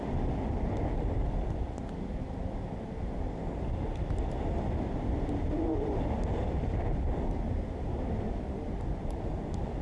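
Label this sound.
wind noise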